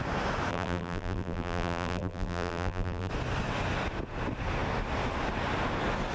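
Twin turbofan engines of a Cessna 560XL Citation Excel on landing, a steady rushing jet noise, with wind buffeting the microphone.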